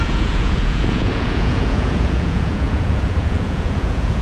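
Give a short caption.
City street traffic on a rainy day: a steady low rumble of vehicles.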